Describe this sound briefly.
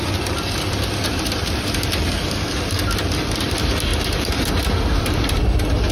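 Heljan 009-gauge model locomotive Lyn running with three coaches.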